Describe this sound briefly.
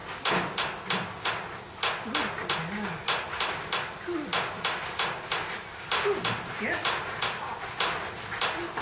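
Insects calling.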